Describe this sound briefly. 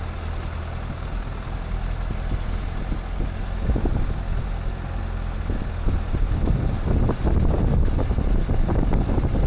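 A jeep driving, heard from on board.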